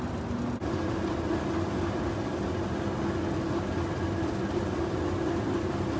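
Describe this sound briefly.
A heavy vehicle's engine running loud and steady as it drives on the road.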